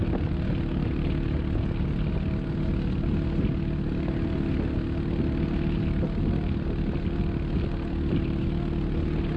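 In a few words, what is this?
ATV engine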